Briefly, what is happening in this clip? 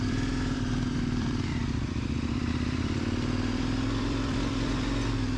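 KTM 1090 Adventure's V-twin engine running at low revs while riding a trail, its pitch rising and falling gently with the throttle.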